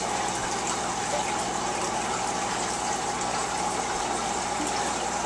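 Aquarium filter running: a steady rush of water with a faint steady hum.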